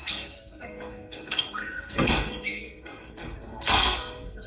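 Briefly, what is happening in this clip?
Budgerigar giving short, scratchy chirps and chattering calls at irregular intervals.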